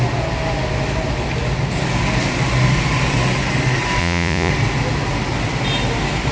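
Steady low mechanical hum, like an engine or motor running, at an even level throughout.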